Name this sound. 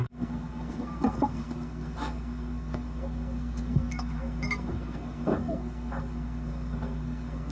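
hum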